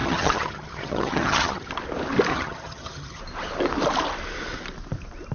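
Water sloshing and splashing in repeated surges about every second or two, with a few light knocks.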